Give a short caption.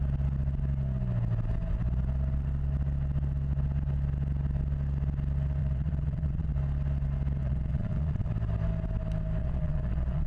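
Yamaha T-Max XP500 maxi-scooter's parallel-twin engine running at steady revs under way, over a heavy low rumble.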